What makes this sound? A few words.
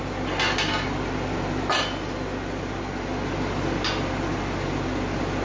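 metal clanking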